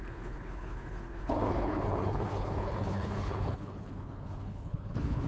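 Car driving: steady engine and road noise, which jumps abruptly louder about a second in, drops back near the middle and rises again near the end.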